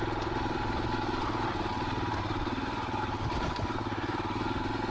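Royal Enfield Himalayan 450's single-cylinder engine running steadily under way.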